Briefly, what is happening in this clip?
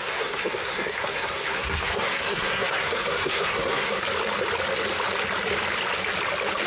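Small mountain creek cascading down a rock slide and small waterfall: a steady rush of water.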